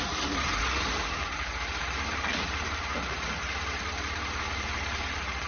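1964 Mercedes 220's straight-six petrol engine, just started, swelling briefly about half a second in and then settling into a steady idle.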